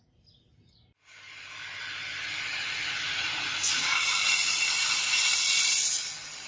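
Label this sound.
belt grinder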